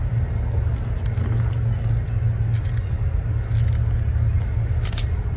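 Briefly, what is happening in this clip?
A pair of GE C40-8W diesel locomotives running with a steady low rumble, each driven by a 16-cylinder diesel engine. A few sharp clicks stand out over it.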